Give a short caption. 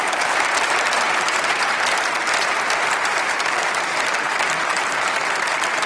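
Members of parliament applauding: many hands clapping together in a dense, steady wash of sound that holds at one level.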